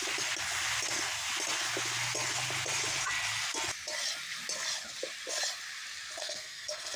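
Vegetable chunks sizzling in hot oil in a metal kadai while a flat spatula stirs them. The spatula scrapes and knocks against the pan several times a second over a steady frying hiss.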